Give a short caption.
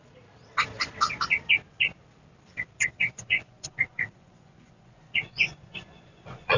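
A small kitchen knife cutting calamansi held in the hand: a run of short clicks and squelches as the blade goes through the rind and pulp. Short, high bird-like calls come and go among the cuts.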